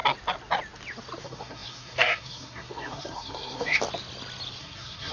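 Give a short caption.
Hens clucking with scattered short calls, and pecking at a pan of cracked corn.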